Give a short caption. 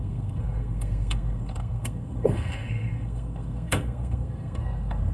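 Scattered light metallic clicks and taps of drum brake shoes and springs being handled and levered with a screwdriver.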